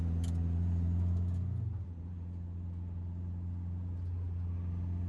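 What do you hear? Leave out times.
Turbocharged Nissan 240SX (S13) engine heard from inside the cabin while driving.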